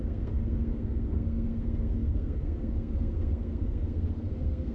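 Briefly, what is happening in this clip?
Steady low rumble of a car driving at motorway speed on a rain-soaked road, heard from inside the cabin: tyre and engine noise, with a faint steady hum.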